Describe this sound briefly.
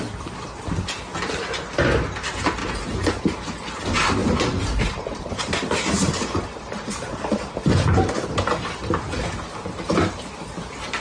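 Bengal kittens scrambling in and over a cardboard box on a hardwood floor: an irregular patter of small paws.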